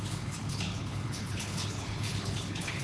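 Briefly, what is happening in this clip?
Long knife cutting through a salmon head and collar on a plastic cutting board: scattered wet taps, clicks and scrapes over a steady low hum.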